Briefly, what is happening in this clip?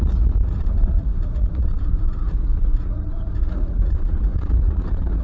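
A van driving along a narrow country lane, heard from inside the cabin through a dashcam: a loud, steady low rumble of engine and tyre noise.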